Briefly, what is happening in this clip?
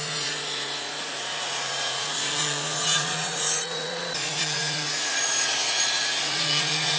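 A power tool's motor runs under load with a wavering pitch.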